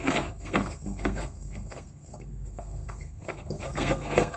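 Red plastic hand-cranked chopper being turned, its blades cutting through raw boneless chicken cubes to mince them: an irregular run of scraping clicks and knocks.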